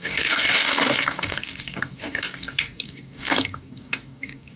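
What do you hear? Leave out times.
Soaked, mushy Bio Mio bio-soap being squeezed and lathered into thick foam.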